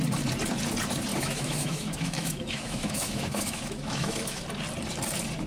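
Tap water running into a plastic colander in a steel sink while a hand rubs and stirs a batch of katarua, small round wild mushrooms, with a few faint clicks as they knock together.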